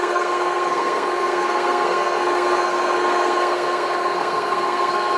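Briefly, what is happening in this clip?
Metal lathe turning an annealed steel bearing roller with a toolpost cutter: a loud, steady machine whine with cutting noise.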